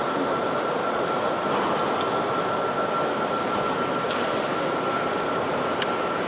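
O-gauge model electric trains running on a layout: a steady rolling noise with a thin, steady high tone and a few light clicks.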